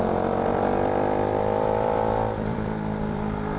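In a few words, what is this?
motorcycle engine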